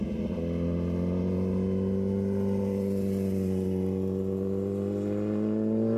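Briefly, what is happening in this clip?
Motorcycle engines sweeping through a hairpin bend one after another, their pitch rising and falling as the riders roll off and open the throttle and change gear.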